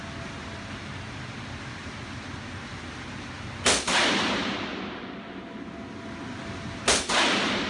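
Two rifle shots from a .308 rifle about three seconds apart, each a sharp crack followed by a long echoing tail off the walls of an indoor range, over steady background noise.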